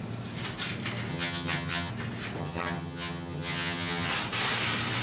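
Plain-paper sublimation transfer sheet being peeled off a polyester shirt: a run of short paper crackles and crinkles, then a longer continuous rustle about three seconds in as the sheet comes away, over a steady low hum.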